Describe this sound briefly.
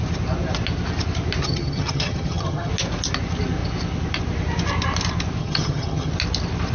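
Handling of a rough jade stone under a flashlight: scattered sharp clicks and light taps, several in places, over a steady low hum.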